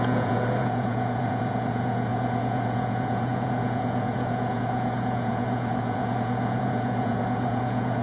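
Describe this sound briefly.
Kenmore Elite microwave oven running while it heats a mug.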